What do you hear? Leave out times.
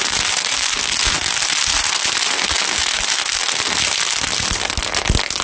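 Ben 10 Candle firework tube spraying sparks: a steady hiss thick with fine crackling.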